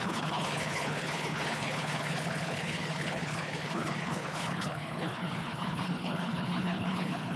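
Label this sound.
fire truck engine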